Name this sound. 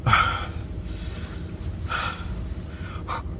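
human breathing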